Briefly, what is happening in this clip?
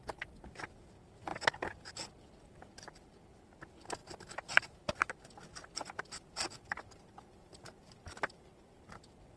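Wooden jigsaw puzzle pieces being picked up, slid and set down by hand on a cork board: quick, irregular light clicks and scrapes as pieces tap against each other and the board.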